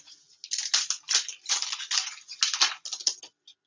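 Hockey trading cards handled by nitrile-gloved hands: a run of crisp rustling and crackling as the cards are slid apart, with a last short rustle near the end.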